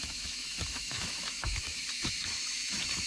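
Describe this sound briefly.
A long-bladed knife digging and chopping into stony forest soil.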